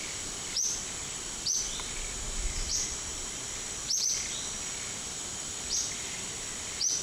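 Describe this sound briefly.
Outdoor insect drone, a steady high-pitched buzz.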